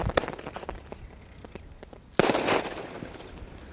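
12-shot aerial firework cake firing: a shell's crackle dies away, a sharp bang comes about half a second in, and another shell bursts about two and a half seconds in with a dense crackle that fades over a second.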